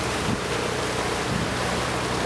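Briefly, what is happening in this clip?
Floodwater rushing fast across a flooded road, a steady loud rush of water, with a faint steady hum underneath.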